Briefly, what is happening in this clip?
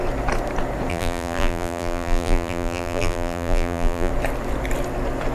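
A person biting into and chewing a chicken sandwich in a soft bread roll, close to the microphone: a steady run of many short mouth clicks, over a steady low hum.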